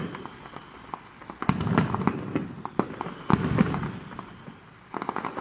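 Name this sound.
fireworks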